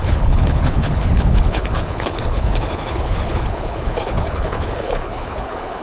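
A knife cutting around the stem of a crisp red bell pepper: a run of quick crunchy snaps that stop about five seconds in. A low rumble runs underneath and fades away at about the same time.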